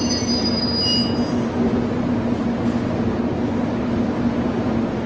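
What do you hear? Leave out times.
JR Kyushu 883 series electric train standing at the platform with its onboard equipment running: a steady loud hum with a low drone.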